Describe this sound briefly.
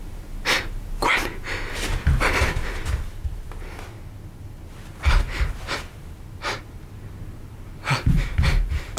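A person breathing hard in separate ragged gasps.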